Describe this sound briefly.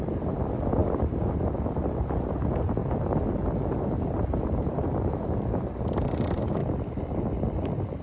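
Wind buffeting the microphone of a camera on a moving bicycle, a steady low rumble.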